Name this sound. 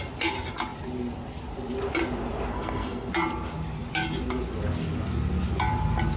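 cooking pot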